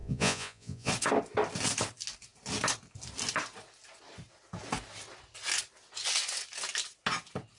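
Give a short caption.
Knife chopping unpeeled onions on a wooden cutting board: irregular knocks of the blade on the board, mixed with the rustle of dry onion skins.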